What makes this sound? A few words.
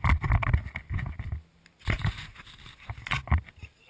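crash impacts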